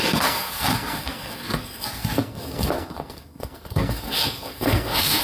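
A cardboard laptop box being tipped over and opened by hand: an irregular run of scrapes, rustles and light knocks of the cardboard box and lid.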